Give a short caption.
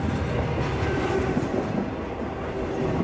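Double-stack container freight train rolling past at close range: a steady, loud rumble of steel wheels on rail with rhythmic clicking and recurring squeals from the wheels.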